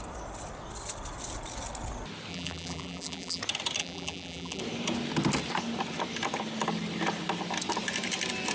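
Keys jangling and metal parts clicking and rattling in quick, irregular taps as a caravan wheel lock is unlocked and taken off the wheel.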